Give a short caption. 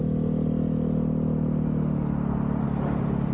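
Vespa GTV 300 scooter's single-cylinder four-stroke engine running under way.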